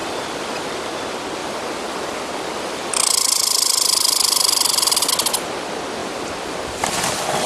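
American red squirrel giving its territorial chatter: a loud, rapid, buzzy rattle about two and a half seconds long that slows into separate pulses at the end. A few sharp clicks follow near the end.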